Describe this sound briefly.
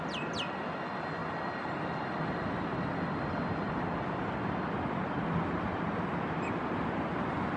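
Street traffic noise with a tram's electric motors whining as it pulls away from the stop.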